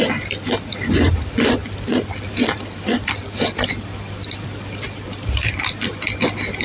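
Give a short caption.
Bites and chewing of a thin, crisp slice of Roumi-cheese bread.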